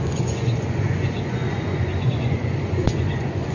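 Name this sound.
click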